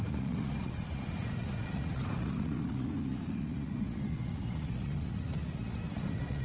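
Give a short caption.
Police motorcycles riding slowly past in a column, their engines giving a steady low rumble.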